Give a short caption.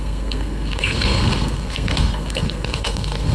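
Disposable paper nail form crinkling faintly as it is peeled off an acrylic nail and crumpled in the hand, with scattered small clicks.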